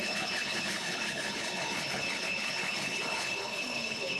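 A power tool running with a steady high whine, with an even rapid ticking over it that stops about three and a half seconds in.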